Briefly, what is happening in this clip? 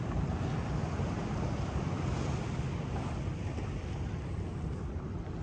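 Small waves washing up on a sandy beach.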